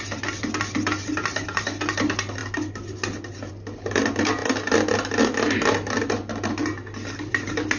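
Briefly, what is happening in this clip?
Wire whisk beating curd in a stainless steel bowl: rapid, steady scraping and clinking of the wires against the metal, whipping the curd smooth.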